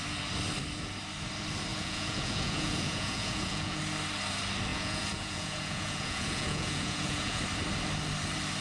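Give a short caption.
John Deere tractor engine pulling under load while a New Holland FP230 pull-type forage harvester runs behind it, its cutterhead and blower droning steadily as it picks up and chops a windrow of hay for haylage.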